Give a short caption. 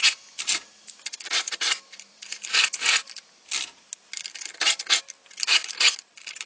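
Flat file rasping back and forth over the depth gauges (rakers) of a .325-pitch Stihl chainsaw chain clamped in a vise, through a depth-gauge tool, in many short repeated strokes.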